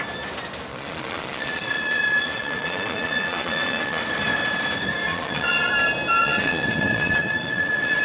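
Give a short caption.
Railroad tank cars rolling slowly over a grade crossing.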